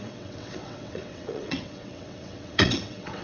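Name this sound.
utensil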